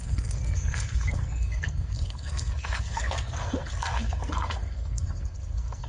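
A small dog wading into a shallow creek pool: light, irregular splashing and sloshing of water around its legs, busiest in the middle.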